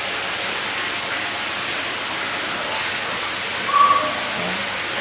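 Steady low hiss from the stove and the hot, buttered nonstick frying pan, with a brief louder sound about four seconds in as pancake batter is ladled into the pan.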